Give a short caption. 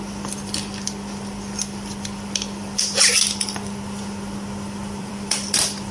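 Parts of a handheld rechargeable searchlight torch being handled and screwed on a workbench.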